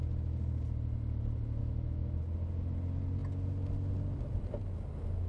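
DeLorean DMC-12's 2.85-litre PRV V6 engine running under way, heard from inside the cabin as a steady low hum. Its note rises slowly, dips briefly about four and a half seconds in, then runs on steadily.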